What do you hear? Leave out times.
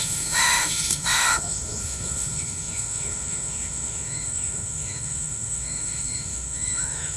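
Crows cawing.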